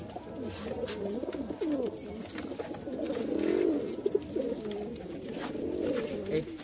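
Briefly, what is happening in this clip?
Domestic pigeons cooing steadily, several birds' coos overlapping one another.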